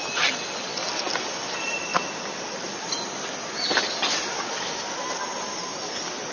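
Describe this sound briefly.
Steady high-pitched insect chorus of the forest.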